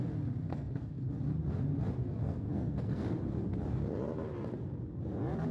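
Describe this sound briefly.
Motorcycle engines revving hard and repeatedly during burnouts, the engine note rising and falling again and again. The sound is loud and continuous.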